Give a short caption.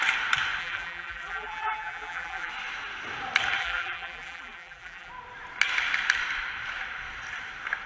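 Ice hockey drill: pucks clacking sharply off sticks and boards again and again, with skate blades scraping the ice in several loud stretches. Distant voices echo through the rink.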